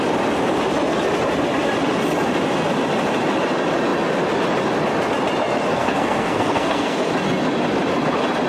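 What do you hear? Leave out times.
Freight train cars (covered hoppers, tank cars, boxcars) rolling past close by: the steady, loud noise of steel wheels running on rail.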